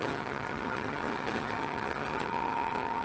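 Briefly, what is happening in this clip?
Hokuso 7300-series electric train with Toyo GTO-VVVF traction drive, heard from inside the car while accelerating from about 60 to 100 km/h. Steady wheel and rail running noise, with a traction whine that climbs slowly in pitch as the train gathers speed.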